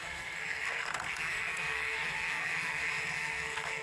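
Small DC gear motors whirring as they drive a plastic-bottle boat's stick paddles through the water. The paddles keep up a fast low churning throughout, and a steady motor whine comes in about a second in and cuts off near the end.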